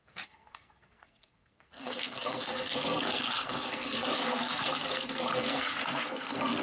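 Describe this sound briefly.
Water splashing and rattling as a plastic bucket and steel plate are rinsed, with two sharp knocks.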